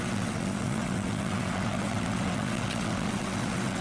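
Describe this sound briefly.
A steady mechanical drone with an even hiss, holding level throughout, with a couple of faint ticks.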